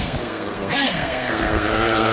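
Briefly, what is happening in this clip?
Kyosho FO-XX GP's small nitro glow engine revving up and down as the RC truck is driven over grass, its pitch rising and falling with the throttle.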